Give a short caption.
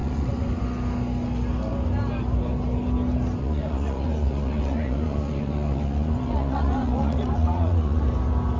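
A steady engine drone with a constant hum, unchanging in pitch, over faint crowd voices.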